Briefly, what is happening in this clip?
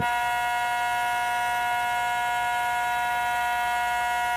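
Steady electrical hum with several fixed whining tones, unchanging in pitch.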